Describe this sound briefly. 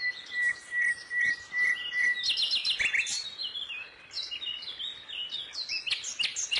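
A songbird singing.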